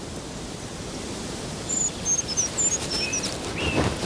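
Forest ambience: a steady background hiss with small birds giving short, high, thin chirps from about two seconds in, and a brief rustle near the end.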